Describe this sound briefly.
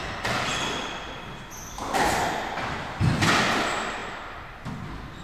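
Squash rally: the ball is struck by racquets and smacks off the court walls in quick, irregular succession, each hit echoing in the enclosed court, with shoes squeaking on the wooden floor.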